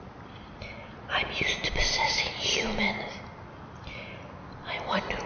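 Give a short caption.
A woman whispering in three short stretches with brief pauses between them.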